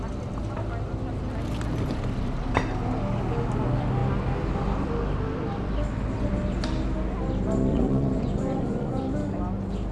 Berlin: Vermessungspunkt Friedelstraße / Maybachufer - Klangvermessung Kreuzkölln ::: 18.07.2011 ::: 18:19